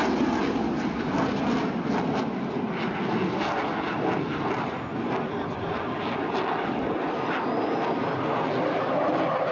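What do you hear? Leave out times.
Jet engine noise from a Blue Angels F/A-18 Hornet's twin turbofans as the jet flies overhead.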